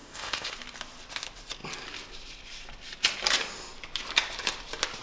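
Clothing rustling with scattered light clicks and crinkles as pockets are turned out and their contents handled.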